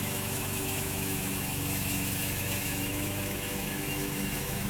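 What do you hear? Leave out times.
Gasoline walk-behind lawn mower engine running steadily at cutting speed as the unmanned, self-propelled mower cuts grass in a circle around a tether stake. The engine note holds one pitch while the sound swells and fades slightly as the mower circles nearer and farther.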